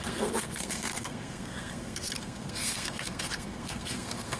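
Rustling and light clicking of DVD cases and paper inserts being handled and put down, in short scattered bursts.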